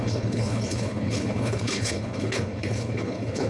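Steel spatula scraping and clinking against a metal kadai as fried rice is tipped out of it into a pot: an irregular string of short metallic scrapes and knocks, over a steady low hum.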